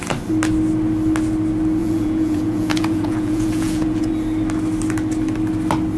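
Tarot cards being handled and shuffled by hand: scattered light clicks and taps of card against card. A steady low hum starts about half a second in and runs underneath.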